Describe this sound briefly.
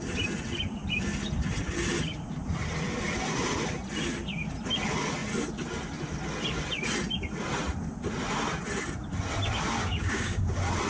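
Outdoor ambience: small birds chirping now and then over a steady, faint rushing background.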